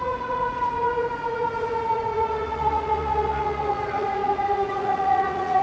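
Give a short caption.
Fire engine's mechanical rotor siren, of the Federal Q type, coasting down in one long, slow, steadily falling wail without winding up again.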